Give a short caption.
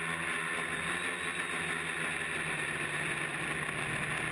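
Quadcopter's electric motors and propellers running in flight, a steady whine picked up close by a camera mounted on the craft.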